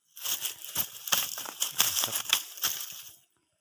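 Dry leaf litter and twigs crackling and rustling, with a dense run of sharp crunches for about three seconds that stops abruptly.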